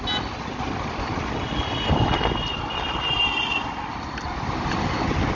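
Road and traffic noise heard from the back of a moving motorcycle: steady engine and wind rumble, with a vehicle horn sounding for about two seconds near the middle.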